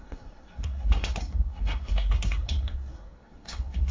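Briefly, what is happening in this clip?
Typing on a computer keyboard: irregular runs of keystrokes with a couple of short pauses, as a line of text is typed and corrected.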